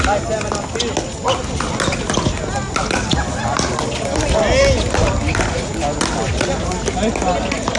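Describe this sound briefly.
Pickleball rally: repeated sharp pops of paddles striking the plastic ball, over background chatter.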